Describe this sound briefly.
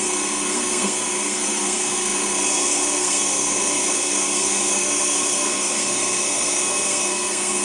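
Hercus PC200 CNC lathe with its spindle running at about 2000 RPM, a steady machine whine.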